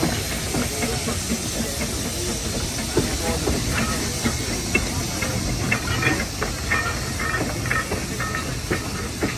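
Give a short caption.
Narrow-gauge steam train with wooden carriages rolling past, wheels clicking over the rail joints, the sound fading as it draws away.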